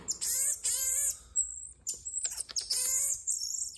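A marmoset calling: two short bursts of high, quavering chirps, each followed by a thin, very high whistle. The last whistle falls slightly in pitch.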